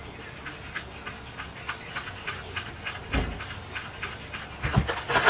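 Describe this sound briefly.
Paintbrushes tapping, clicking and scraping in small plastic paint bowls.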